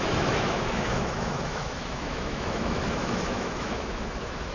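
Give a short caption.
Ocean waves washing in over a steady hiss of white noise.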